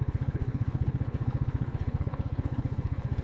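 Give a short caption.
Royal Alloy GT150 scooter's single-cylinder engine running on the move.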